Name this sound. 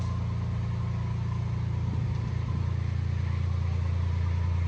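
engine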